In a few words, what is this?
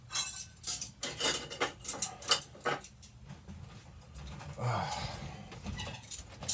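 silverware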